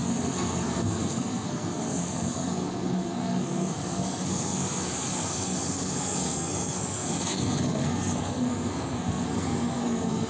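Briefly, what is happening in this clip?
Caterpillar 6030 hydraulic mining excavator running steadily under load as it digs rock and loads a haul truck, a constant heavy diesel drone.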